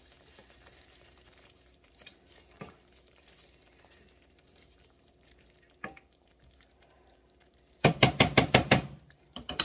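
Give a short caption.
A hand-twisted salt mill grinding salt into a pan of tomato sauce.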